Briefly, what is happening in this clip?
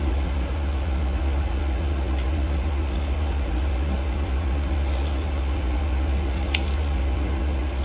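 Steady low hum, with faint squishy handling noises and a few light clicks from plastic cups and stir sticks as the last of the epoxy resin is worked out of the cups.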